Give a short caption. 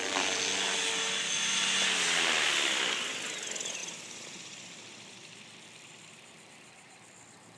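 A small motor passes close by.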